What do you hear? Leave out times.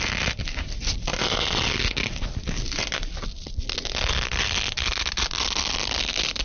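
Red hook-and-loop (Velcro) pads pressed together and torn apart over and over close to the microphone.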